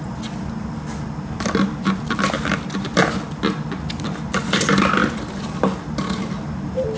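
A French bulldog puppy pushing and mouthing a plastic water bottle on a hardwood floor: a string of crinkles, knocks and clicks from the bottle and the puppy's claws, mostly between about one and a half and five and a half seconds in.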